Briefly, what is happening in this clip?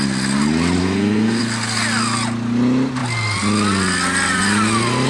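Land Rover Defender's engine revving up and down in repeated surges as it works through a deep mud hole.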